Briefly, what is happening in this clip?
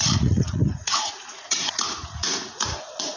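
Metal spatula scraping and clinking against the inside of an iron karahi as thick jaggery-semolina halwa is stirred and turned.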